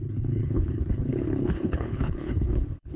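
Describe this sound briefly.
Race ATV engine at full effort, its pitch rising and falling as the throttle is worked over rough dirt trail. Clatter and knocks from the quad's chassis and suspension over the bumps come through on top.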